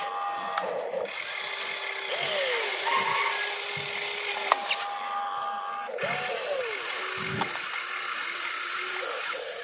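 Electric motors and gearboxes of an RC excavator whining as the boom, arm and bucket move, starting and stopping in stretches and rising and falling in pitch.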